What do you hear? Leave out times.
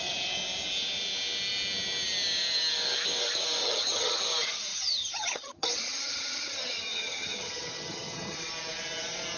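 Chop saw cutting through stainless steel exhaust pipe: a steady, high grinding whine.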